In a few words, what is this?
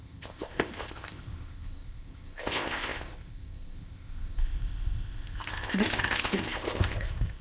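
boat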